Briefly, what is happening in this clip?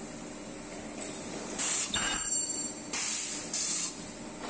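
Ultrasonic plastic welding machine joining sections of a plastic blower wheel.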